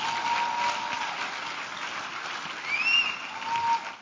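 Church congregation applauding steadily, with a brief high sound rising in pitch from somewhere in the crowd about three seconds in.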